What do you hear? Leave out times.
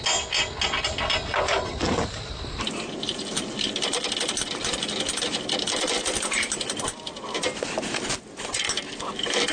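Hand ratchet clicking in quick runs, with light metal clinks, as bolts are tightened into a log turner bracket on a steel sawmill bed frame.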